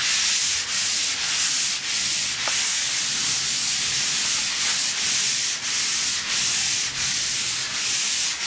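P220-grit sandpaper on a hand sanding holder being rubbed over a wall coated with two coats of massa corrida (PVA wall putty). It makes a loud, steady, scratchy hiss in back-and-forth strokes, with a short dip between strokes about one and a half times a second.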